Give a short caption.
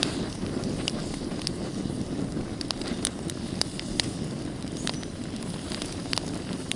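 Open wood campfire burning, crackling with many sharp pops over a steady rush of flames.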